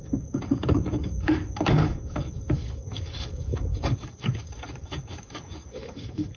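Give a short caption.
Hand work on parts in an engine bay: irregular clicks, rattles and rubbing of plastic and rubber as the air intake tube and its hose clamp are worked loose with a screwdriver.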